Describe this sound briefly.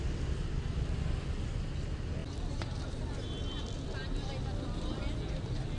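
Street traffic at a busy crossing: cars pass close by with a steady low rumble, while people around them talk.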